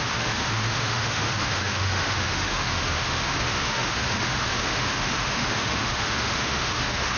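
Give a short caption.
Water spilling and splashing down a tiered stone waterfall into a shallow pool.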